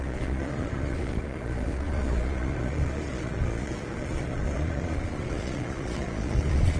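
Cordless T-blade hair trimmer buzzing steadily as it shaves the neck hair below the beard line, with a brief louder bump about six and a half seconds in.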